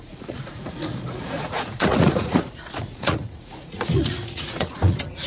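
A person clambering over vehicle seats: clothing and upholstery rustling, with a loud rush of rustling a little after one and a half seconds in and several short knocks and bumps in the second half.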